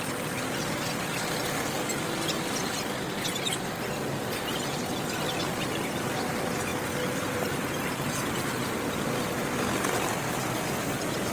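Steady outdoor noise of distant road traffic, with a faint steady hum through most of it and a few small ticks.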